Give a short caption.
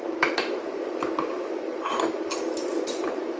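Wooden rolling pin rolling and pressing slices of white bread flat on a wooden board, with scattered light knocks and rubbing, over a steady background hum.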